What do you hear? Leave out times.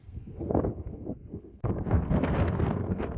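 Wind buffeting the microphone in uneven gusts.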